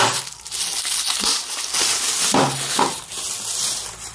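Plastic bubble wrap crinkling as it is pulled off cosmetic tubes by hand, with a few sharp knocks along the way. The crinkling dies down near the end.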